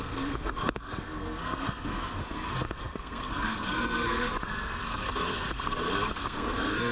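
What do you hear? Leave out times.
Dirt bike engine revving up and down again and again as the rider races, its pitch climbing and dropping with each change of throttle and gear, over a steady low rumble.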